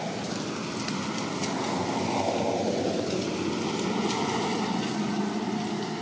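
A motor vehicle passing: steady engine and road noise that swells through the middle and eases off near the end.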